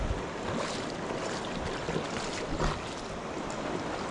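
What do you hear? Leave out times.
River rapids rushing steadily around the wading angler, a constant roar of fast water.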